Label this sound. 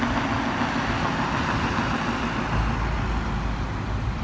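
electric train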